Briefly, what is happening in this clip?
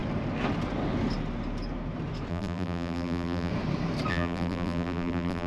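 Peterbilt 379 semi truck's diesel engine running steadily, a low, even hum.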